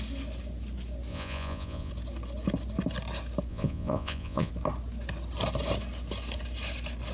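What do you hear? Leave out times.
Folded paper of an origami brick-wall tessellation being handled.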